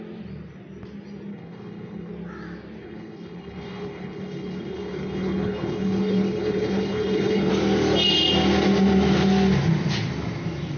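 A motor vehicle's engine hum that grows louder over several seconds, peaks, then fades near the end.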